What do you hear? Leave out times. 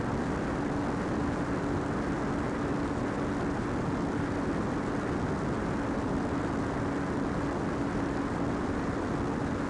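Model airplane's electric pusher motor and propeller buzzing at steady throttle, one unchanging hum under a dense rush of wind and prop wash. It is heard up close from a camera mounted on the plane.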